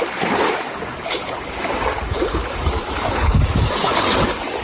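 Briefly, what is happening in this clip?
Lake water lapping and splashing against a small boat, with wind gusting over the microphone in uneven low rumbles.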